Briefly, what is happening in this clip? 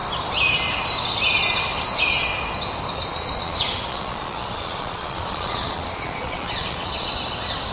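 A chorus of several songbirds singing at once, faint, their rapid trilled phrases overlapping.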